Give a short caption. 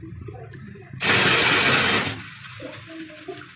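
Cooking oil being poured into a black frying pan.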